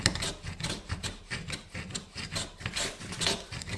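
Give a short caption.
Small metal plough plane cutting a groove along the edge of a hardwood strip.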